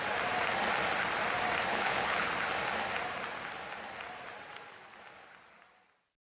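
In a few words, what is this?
applause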